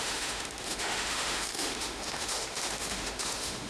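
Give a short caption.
A lamp being handled: scattered light clicks and rustling.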